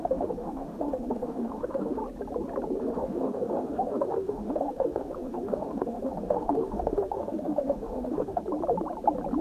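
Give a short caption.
Steady underwater bubbling: a dense, even stream of small bubbles, dull in tone with little sharp top.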